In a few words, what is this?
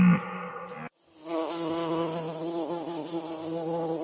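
honeybee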